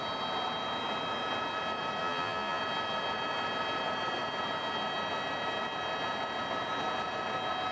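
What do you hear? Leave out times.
Tour helicopter heard from inside the cabin during lift-off and climb-out: a steady rushing noise with several constant high whines from the turbine and gearbox.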